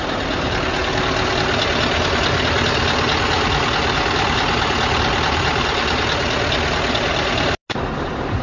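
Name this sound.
truck engine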